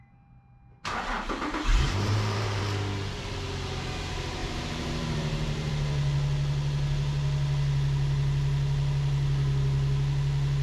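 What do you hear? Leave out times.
Nissan 350Z's 3.5-litre V6 starting.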